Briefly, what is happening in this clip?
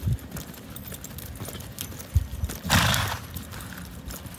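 A buckskin Quarter Horse loping on a sand arena: soft, uneven hoofbeats thudding in the sand.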